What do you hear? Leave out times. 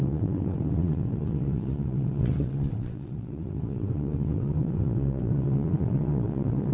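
Cabin noise of a Polestar 2 Dual Motor electric car driving: steady tyre and road rumble.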